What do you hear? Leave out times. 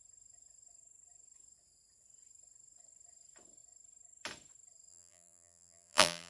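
Steady high-pitched insect drone with a regular pulsing chirp, broken by a few sharp knocks on the wooden pole frame.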